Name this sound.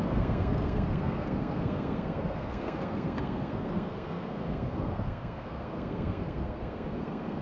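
wind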